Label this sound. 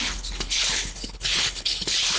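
footsteps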